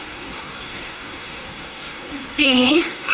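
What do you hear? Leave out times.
Dry-erase marker squeaking on a whiteboard as letters are written.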